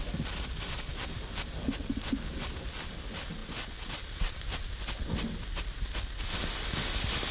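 Small ground fireworks burning: a steady hiss with irregular sharp crackles and pops.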